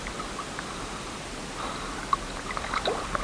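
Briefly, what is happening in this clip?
Small lake waves lapping and splashing against a camera at the water surface.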